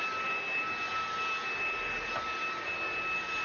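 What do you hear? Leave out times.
Dreame XR cordless stick vacuum cleaner running steadily on a suction setting above its lowest, a steady high motor whine over airflow hiss as its floor brush goes over a carpet rug.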